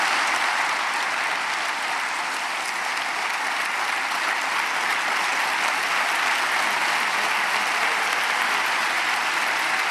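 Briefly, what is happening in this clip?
Large theatre audience applauding in a standing ovation.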